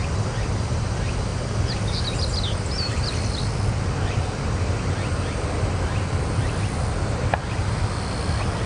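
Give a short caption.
Boeing 767-300 jet airliner on final approach, heard as a steady low rumble. Songbirds chirp in short bursts several times over it.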